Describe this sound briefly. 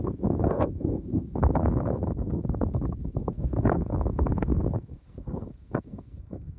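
Footsteps on a gravel track, a steady run of short crunching steps.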